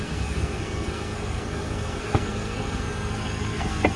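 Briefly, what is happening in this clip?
An engine idling steadily.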